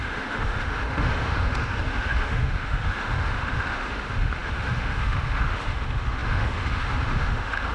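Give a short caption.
Riding a mountain bike down a dirt trail: wind rumbling on the microphone and tyres and frame rattling over the ground.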